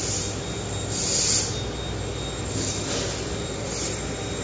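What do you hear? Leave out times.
Hand work on a Mercedes-Benz Actros truck's fan clutch: repeated short metal scraping strokes.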